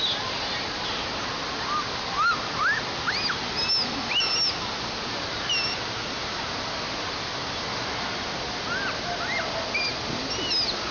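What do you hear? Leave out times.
Indoor water park din: a steady rush of water under a crowd's voices.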